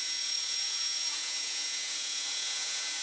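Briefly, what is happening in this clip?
Radio-controlled model helicopter hovering low: a steady high-pitched whine of its motor and spinning rotor, with a hiss of rotor wash.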